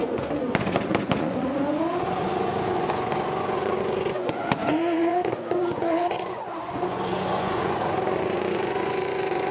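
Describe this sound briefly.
Turbocharged Toyota 1JZ straight-six in a BMW E36 drift car, revving hard through drifts.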